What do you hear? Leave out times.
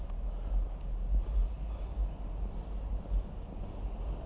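Wind buffeting a small action-camera microphone, a steady low rumble.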